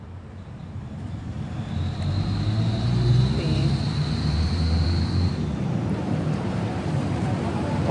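Road traffic noise: a low vehicle rumble that swells in over the first two seconds and stays steady, with a thin high whine through the middle.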